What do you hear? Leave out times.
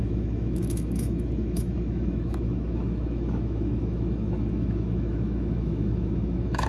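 US presidential dollar coins clicking and clinking as they are handled.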